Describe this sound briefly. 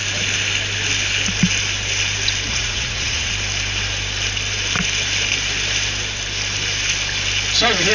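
Canal tour boat's motor running with a steady low hum.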